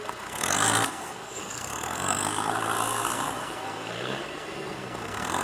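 Engine of a 4x4 off-road vehicle running, its pitch rising and falling as it is revved, with a brief louder burst of noise about half a second in.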